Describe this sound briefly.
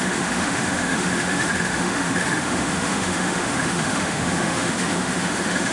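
Kubota DC-108X combine harvester's diesel engine running steadily as the machine cuts through lodged, flattened rice.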